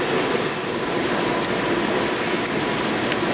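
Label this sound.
model railway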